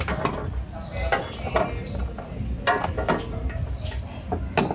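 Ratchet clicking as it turns the threaded rods of a screw-type coil spring compressor, compressing a coil spring, with irregular metallic clicks and knocks. A few short rising chirps sound in the background.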